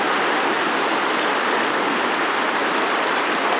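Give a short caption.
River water rushing steadily over rocks, an even hiss with no low rumble.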